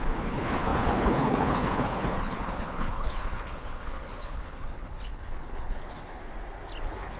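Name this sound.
camera shutter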